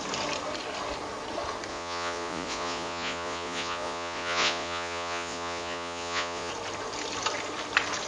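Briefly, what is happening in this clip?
Spiral dough mixer running steadily while water is poured in a thin stream into the dough in its bowl, with a few short knocks here and there.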